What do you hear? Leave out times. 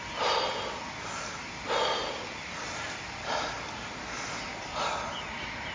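A runner breathing hard.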